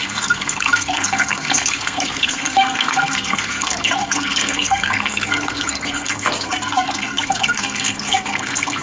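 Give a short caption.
Kelkay Glazed Falls water feature running: water welling out of the top of its silver metal globe and trickling down over the surface in a steady splashing trickle.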